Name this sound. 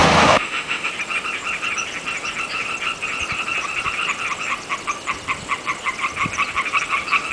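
frog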